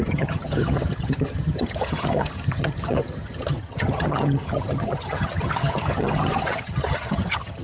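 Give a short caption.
Small waves slapping and sloshing against the hull of a small open boat at sea, with wind on the microphone and frequent short knocks against the boat.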